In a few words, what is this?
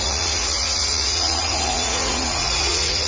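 car polisher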